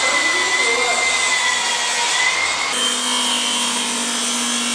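Milwaukee cordless circular saw running and cutting through a sheet of plywood: steady saw noise with a high whine, which changes pitch about two and a half seconds in.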